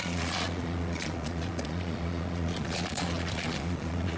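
SOG fillet knife slicing through a long-tail sea bass along its backbone and rib cage: short, scattered scraping and crackling strokes as the blade works against the bones. A steady low hum runs underneath.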